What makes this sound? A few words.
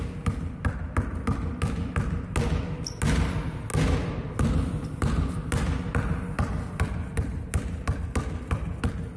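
basketball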